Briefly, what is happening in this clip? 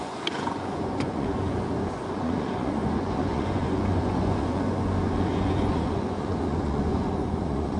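Car cabin noise while driving: a steady low engine and tyre rumble with a few sharp clicks or rattles.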